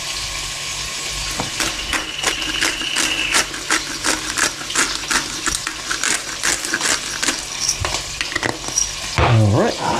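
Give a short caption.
Smoked bacon sizzling steadily as it fries in olive oil in a pan.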